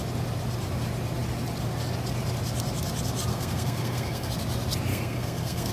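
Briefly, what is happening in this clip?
Pastel stick rubbed firmly back and forth on paper, a faint run of short scratchy strokes, over a steady low hum.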